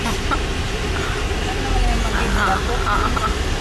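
Car driving slowly, heard from inside the cabin: a steady low rumble of engine and road noise, with faint voices over it.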